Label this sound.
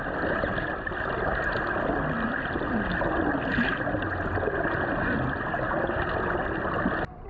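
water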